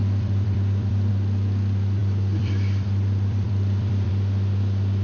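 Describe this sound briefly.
Backhoe excavator's diesel engine running at a steady speed, heard from inside the cab as a loud, unchanging low hum.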